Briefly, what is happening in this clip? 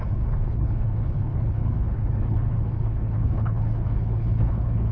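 Steady engine drone and road noise heard from inside a moving bus.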